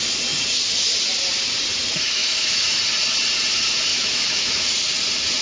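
Balloon dipping machine running: a steady, loud hiss over a low rumble.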